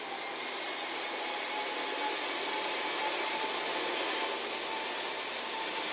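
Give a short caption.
Three-car JR West KiHa 40-series diesel railcar train (KiHa 40 and KiHa 47 cars) pulling out and accelerating past, its diesel engines running under load.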